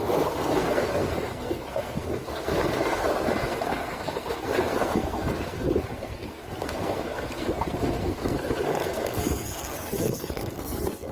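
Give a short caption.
Sea waves washing and splashing against shoreline rocks, swelling and easing, with wind on the microphone.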